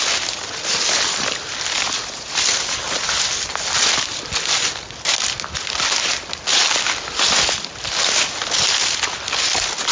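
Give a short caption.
Footsteps through dry pine needles and leaf litter at a steady walking pace, going uphill.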